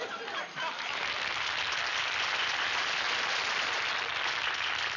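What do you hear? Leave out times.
Studio audience laughing.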